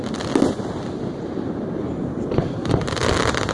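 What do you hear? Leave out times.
Aerial fireworks shells bursting: about a dozen sharp bangs at irregular intervals.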